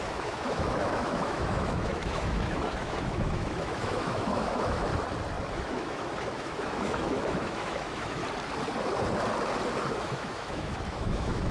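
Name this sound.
ocean waves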